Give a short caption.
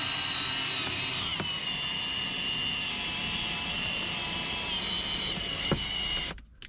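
A handheld power tool whining steadily at high pitch in long runs.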